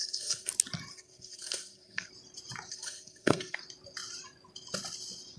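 Hands crushing and crumbling lumps of dry, set cement in a basin: irregular gritty crackling and crunching as chunks break and powder and crumbs fall back, with a few sharper knocks, the strongest about three and a half seconds in.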